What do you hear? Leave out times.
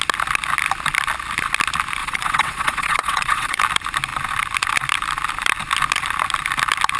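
Dirt bike ridden over a rough, muddy trail, heard from a helmet-mounted camera: a steady engine-and-wind noise with constant rattling clicks.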